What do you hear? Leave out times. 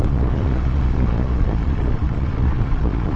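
Yamaha motorcycle engine running steadily while riding along, mixed with wind rushing over the camera's microphone.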